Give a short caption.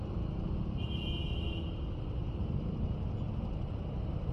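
Motorcycle and scooter engines idling in stop-and-go traffic, a steady low rumble with road noise.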